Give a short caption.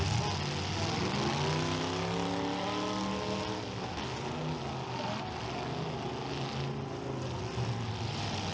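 Several demolition derby cars' engines running hard at once, revving up and down in long sweeps as the cars push against each other while locked together in a pile-up.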